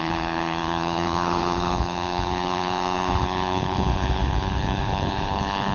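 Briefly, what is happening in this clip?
An 80cc two-stroke motorized-bicycle engine (Zeda PK80 kit) running under load as the bike is ridden.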